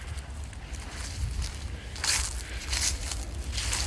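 Footsteps of a person walking across a garden, about five steps a little under a second apart, over a low rumble of wind or handling noise on a phone microphone.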